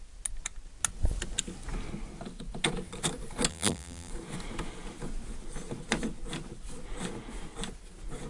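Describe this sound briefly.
Small metal parts being handled by hand: irregular light clicks and rubbing as M3 bolts are tried in a 3D printer hot end's mounting holes.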